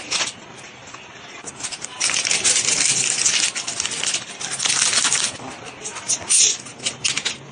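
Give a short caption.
Plastic snack packets crinkling and rustling in repeated bursts as snacks are shaken and poured from them onto a serving tray.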